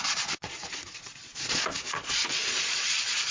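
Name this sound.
sponge scrubbing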